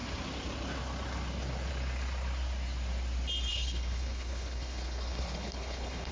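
Vehicle engine idling with a steady low rumble. About halfway through comes a brief high-pitched beep, and near the end two sharp clicks.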